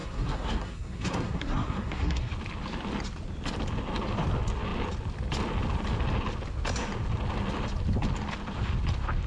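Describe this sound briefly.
Mountain bike rolling along a dirt trail, with wind rumbling on the camera microphone. Frequent sharp clicks and knocks come from the tyres and bike rattling over bumps and stones.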